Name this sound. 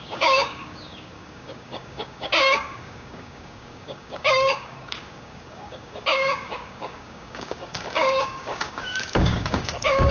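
horse hooves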